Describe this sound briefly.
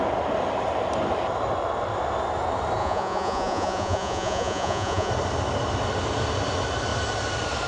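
Turbofan engines of a twin-engine Airbus A320-family jet running on the runway: a steady jet roar with a low rumble and whining tones that glide up and down in pitch.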